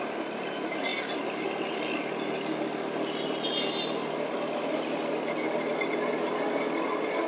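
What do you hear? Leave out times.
Small auto-rickshaw engine running loud with rattling.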